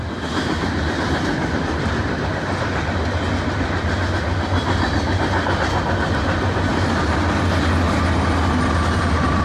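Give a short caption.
BNSF coal train rolling past.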